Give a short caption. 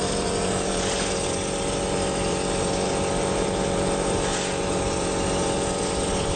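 2B mortar spraying machine running: its electric motor and air compressor run steadily while the screw pump feeds mortar to the spray gun.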